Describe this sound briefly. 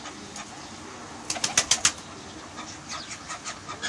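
Domestic pigeons cooing low.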